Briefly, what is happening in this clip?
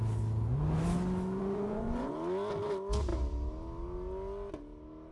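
C8 Corvette V8 through a Paragon Performance titanium cat-back exhaust, accelerating hard and climbing in pitch in several steps as it shifts up through the gears.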